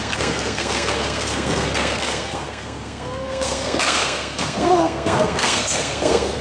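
Ball hockey warm-up shots: sharp slaps of hockey sticks striking the ball, again and again, with thuds of impact. The slaps come thickest about four to five seconds in.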